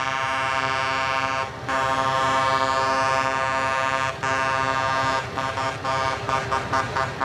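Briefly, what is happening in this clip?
Truck air horns sounding.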